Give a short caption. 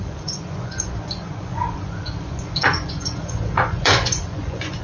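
Hot oil crackling around a dough patty shallow-frying in a kadhai: scattered sharp pops and small faint ticks.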